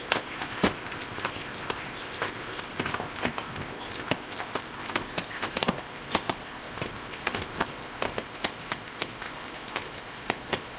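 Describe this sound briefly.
Steady rain falling, with many irregular raindrops tapping close by.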